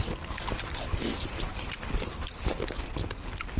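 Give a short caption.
Close-up eating sounds: wet chewing and lip-smacking of spicy squid salad, with irregular sharp clicks of metal spoons against the plate.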